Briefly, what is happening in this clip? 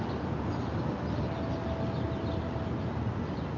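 Steady background noise of distant street traffic.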